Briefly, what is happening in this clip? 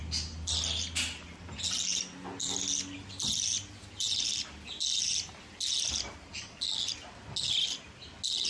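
Budgerigar chicks chirping.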